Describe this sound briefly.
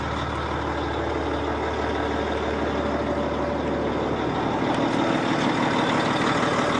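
Volvo L220F wheel loader's diesel engine idling steadily, with a deep, even hum and a few light clicks over it.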